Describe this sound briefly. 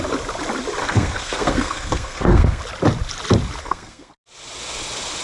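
Shallow river current rushing around a plastic kayak running a riffle.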